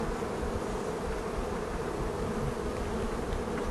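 A colony of European honeybees buzzing steadily around an opened hive, a dense, even hum with no single bee standing out.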